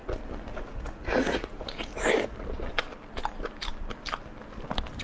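Close-miked eating sounds of braised pork sausage being bitten and chewed: rapid wet mouth clicks, with two longer, louder chews about one and a half and two and a half seconds in.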